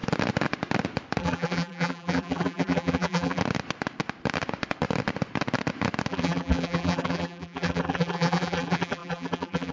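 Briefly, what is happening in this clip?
Daytime fireworks barrage: a dense, continuous volley of rapid bangs and crackling reports from shells bursting overhead, with no let-up.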